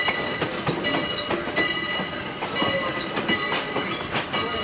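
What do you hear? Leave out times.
Passenger coach of a heritage steam train rolling along, its wheels clicking over the rail joints at irregular intervals, with a steady high-pitched ring held over it throughout.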